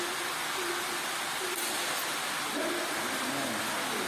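A badminton racket strikes a shuttlecock with a sharp crack a little under two seconds in, followed by a fainter click, over a steady hiss of hall noise and faint distant voices.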